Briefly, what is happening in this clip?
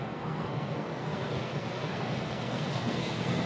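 JR Freight EF210 electric locomotive and a long rake of container wagons passing close by. The sound grows louder as the train approaches.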